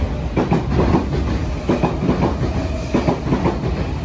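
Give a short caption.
Odakyu Line commuter electric trains running past, wheels clattering over rail joints and points.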